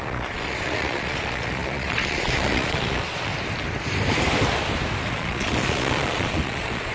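Outdoor wind buffeting the microphone over a steady rushing noise, with a couple of faint clicks a little over one and a half seconds in.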